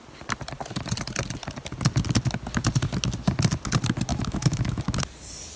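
Fast typing on a laptop keyboard: a dense, unbroken run of key clicks that stops suddenly about five seconds in.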